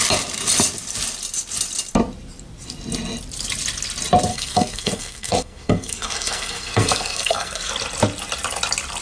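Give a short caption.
Kitchen work sounds: a few bursts of running water, and between them a run of clinks and knocks of a wooden spatula and utensils against a metal rice-cooker pot, some ringing briefly.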